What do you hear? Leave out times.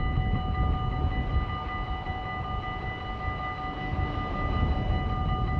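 Dutch level-crossing warning bells ringing continuously in a steady, high ringing tone.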